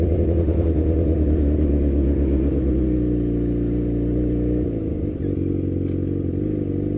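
Sport motorcycle engine running at steady revs as the bike rides along; about four and a half seconds in, its pitch drops suddenly and it runs on lower.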